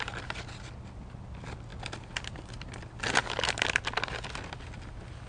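Plastic beef jerky packet crinkling as it is handled, in two spells: briefly at the start, then louder about three seconds in.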